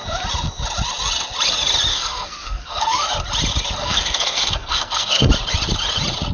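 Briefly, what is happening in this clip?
Radio-controlled scale rock crawler's electric motor and geared drivetrain whining as it crawls over rock, the whine wavering up and down in pitch, over an uneven low rumble.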